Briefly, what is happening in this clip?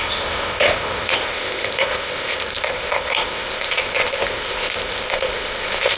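Intermittent metallic clinks and rattles of a four-way cross lug wrench being worked on tapered wheel nuts.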